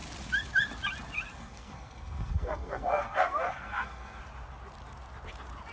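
Dogs yipping and barking: a few short, high yips in the first second and a half, then a burst of barking around the three-second mark.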